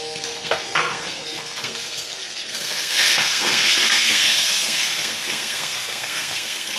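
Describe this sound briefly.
Sour tamarind-and-tomato fish curry bubbling and sizzling at a boil in a metal kadai.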